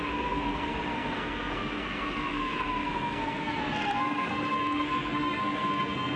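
Metro train's electric traction drive whining as the train moves along the platform. The whine falls steadily in pitch as the train slows, then holds one steady tone from about two-thirds of the way in, over a steady low hum.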